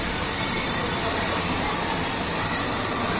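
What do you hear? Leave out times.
Child's battery-powered ride-on toy car running across a tiled floor: a steady rumble of its electric motors and hard plastic wheels rolling.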